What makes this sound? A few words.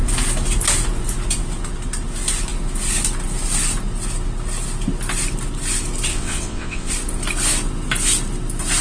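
wiping cloth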